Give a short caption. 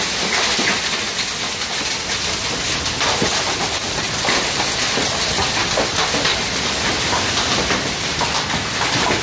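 Heavy thunderstorm downpour: a steady roar of rain on bare ground and corrugated metal roofing, dense with sharp individual drop impacts.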